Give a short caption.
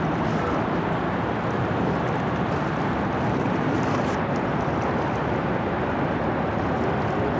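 Steady rush of road traffic.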